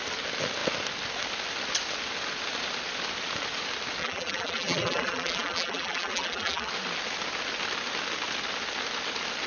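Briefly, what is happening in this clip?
Steady rain hissing and pattering, loud enough to drown out the sizzle of chicken fat dripping onto the charcoal grill.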